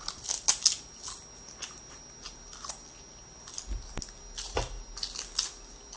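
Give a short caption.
Close-up eating sounds: a person chewing a mouthful of rice mixture eaten by hand, with many small wet mouth clicks and fingers scooping in an enamel bowl.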